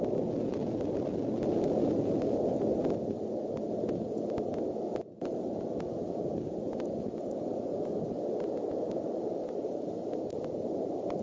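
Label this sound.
microphone noise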